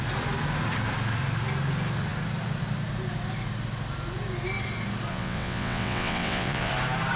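A vehicle engine runs with a steady low hum. About six seconds in, a rush of passing-traffic noise swells up.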